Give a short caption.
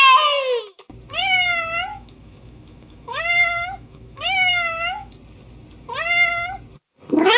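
Domestic cat meowing over and over, about eight calls.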